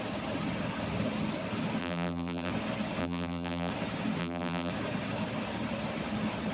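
A steady mechanical drone that holds even throughout, with a low hum under it.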